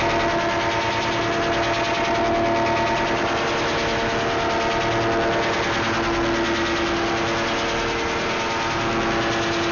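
Heavily distorted, clipped audio-effect rendering of a held shout, turned into a very loud, harsh, fast-rattling buzz with a few steady tones running through it. It cuts off suddenly at the end.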